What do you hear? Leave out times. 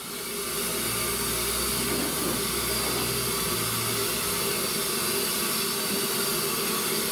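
Steam escaping from a narrow-gauge saddle tank steam locomotive with a loud, steady hiss.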